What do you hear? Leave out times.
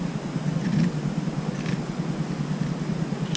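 Hand chamfering tool turned in a chamber mouth of a Ruger GP100 revolver cylinder.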